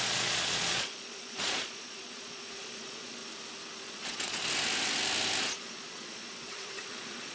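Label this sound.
hammer drill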